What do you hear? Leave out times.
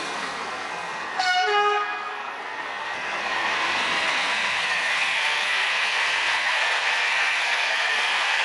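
Passenger train of Corail coaches hauled by a BB 7200R electric locomotive approaching and passing, its rolling noise building steadily.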